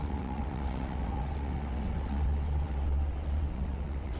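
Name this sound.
ambient noise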